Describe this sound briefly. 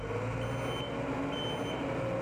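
Volvo wheel loader's diesel engine revving up and down over and over as it pushes and lifts snow. Its backup alarm beeps in three spells of short, evenly spaced high beeps as it reverses.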